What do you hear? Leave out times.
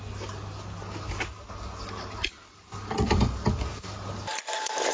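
Scattered light clicks and taps over a low steady hum.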